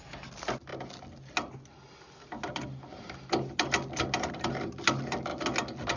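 Quick runs of light metallic clicks and rattles as the threaded nuts of a combi boiler's isolation valves are spun on by hand onto the brass connection tails.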